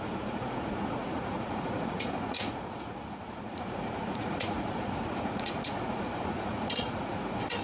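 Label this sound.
printer parts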